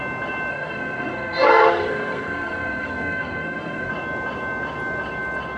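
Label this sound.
train horn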